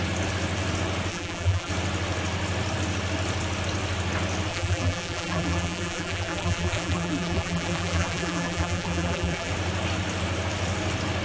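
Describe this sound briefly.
Steady stovetop cooking noise: trout fillets frying in a pan and pots on the hob, an even hiss over a constant low hum.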